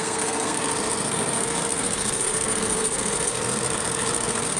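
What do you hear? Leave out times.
Computerized embroidery machines stitching, including a Fuwei two-head machine.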